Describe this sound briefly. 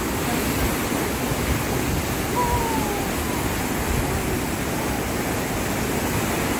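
Loud, steady rush of the Niagara River's white water pouring over the brink of the falls close by.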